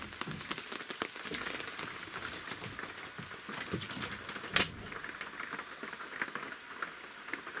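Steady rain pattering on a camper's roof, heard from inside, as a dense crackle of small drops, with one sharp click about four and a half seconds in.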